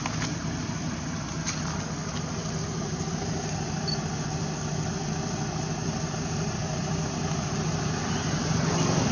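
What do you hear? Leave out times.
Silence.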